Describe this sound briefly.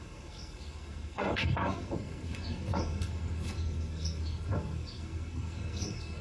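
A pool shot.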